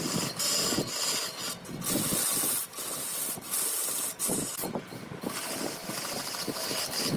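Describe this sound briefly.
Woodturning: a tool cutting and scraping a large redwood piece spinning on a lathe, a continuous hissing, rasping noise that breaks off and resumes many times.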